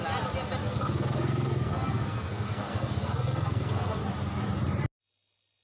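Busy outdoor market ambience: a jumble of voices over a low engine rumble. The sound cuts off abruptly to near silence about five seconds in.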